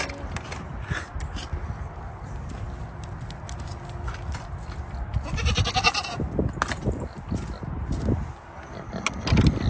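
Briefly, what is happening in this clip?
Goats bleating.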